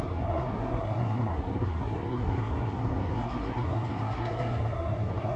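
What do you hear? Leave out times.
RTD H Line light-rail train running, heard from inside the car: a steady low rumble of wheels on track.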